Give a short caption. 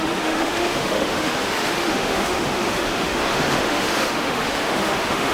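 Surf and wind rushing on the microphone.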